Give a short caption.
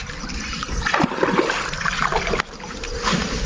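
Water splashing and trickling as a hooked bass thrashes at the surface beside the boat while it is being landed.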